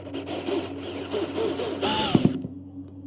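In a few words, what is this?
cordless drill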